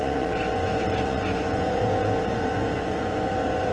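Spray booth exhaust fan running steadily: a constant hum with several held tones over an even rushing noise.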